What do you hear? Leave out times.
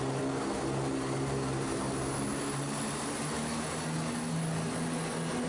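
Class 170 Turbostar diesel multiple unit's underfloor diesel engines running with a steady drone and a thin high whine.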